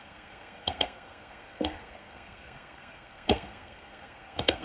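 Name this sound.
computer mouse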